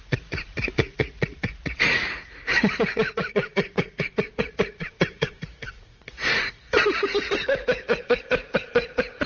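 A man laughing hard in a rapid run of ha-ha pulses, about five a second, broken by loud gasping in-breaths about two seconds in and again past six seconds.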